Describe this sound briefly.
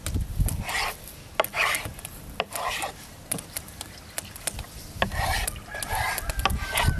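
Soft taps and rustles of thin dough strips being lifted and handled on a wooden board, with a few short high calls in the background. Later a steady low hum sets in while the strips are laid over reed sticks in a steaming pot.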